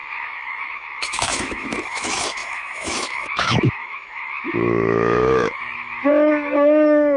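A frog chorus calling steadily. About a second in comes a run of sharp clicks and crackles lasting a few seconds, then near the end two pitched, drawn-out calls: first a low one, then a higher, wavering one.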